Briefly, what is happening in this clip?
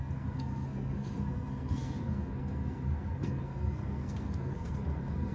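Steady hum and rumble of an aerial ropeway cabin running along its cables.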